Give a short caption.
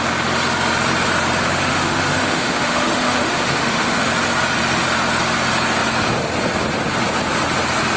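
Ford 3600 tractor's three-cylinder engine running steadily at full road speed, heard from the driver's seat close to the exhaust stack.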